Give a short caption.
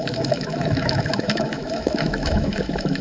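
Water splashing and sloshing continuously.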